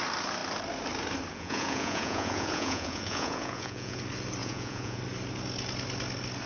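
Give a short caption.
An engine running steadily under load, with a loud rushing, grinding noise over its low hum.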